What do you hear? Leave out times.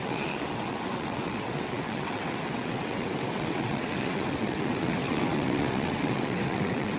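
Ocean surf breaking over rocks and washing up the sand: a steady rush that swells and eases with the waves.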